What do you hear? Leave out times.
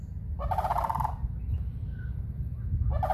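Sandhill cranes giving their rattling calls.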